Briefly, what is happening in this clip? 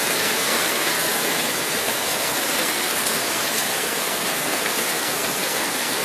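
Heavy rain falling steadily: a dense, even hiss of rain with fine patter of drops, unchanging in loudness.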